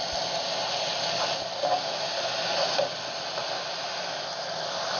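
Marinated beef short ribs sizzling steadily on a hot nonstick pan, with a few faint taps as more ribs are laid down, the sharpest a little past the middle.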